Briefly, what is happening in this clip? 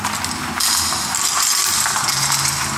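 Lo-fi experimental noise recording: a steady hiss with scattered clicks over faint low droning tones.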